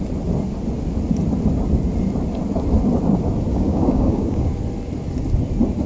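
Thunder rumbling low and continuously, swelling about two and a half to three and a half seconds in, over the steady hiss of rain.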